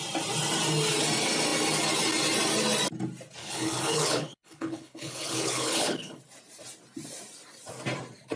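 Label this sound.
cordless drill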